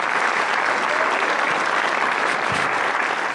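Audience applauding steadily, then fading out quickly near the end.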